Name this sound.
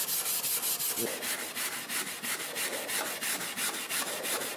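brush scrubbing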